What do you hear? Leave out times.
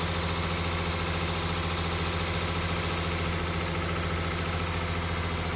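Six-spindle CNC needle winding machine running.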